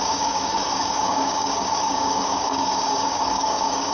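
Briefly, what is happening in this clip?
Spinning wheel whirring steadily, with a constant mid-pitched hum and hiss.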